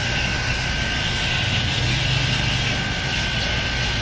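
Corded electric hair clippers buzzing steadily during a haircut.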